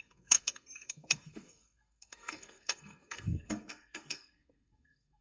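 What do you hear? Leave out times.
Metal gearbox parts clicking and clinking as the steel gear selector forks of a Bajaj Pulsar 135 gearbox are fitted onto the shafts in the open crankcase. Several sharp clicks and taps.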